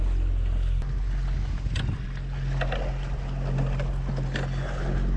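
Sailboat under way at sea: a steady low hum with water rushing and splashing along the hull, a few sharper splashes from about one and a half seconds in.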